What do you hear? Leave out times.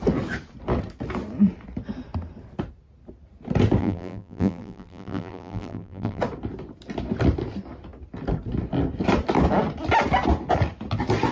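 Scissors cutting through the tape and cardboard of a boxed toy, with scratchy rustling and clicks from the box being handled and turned. The sound comes in irregular spells with a few short pauses.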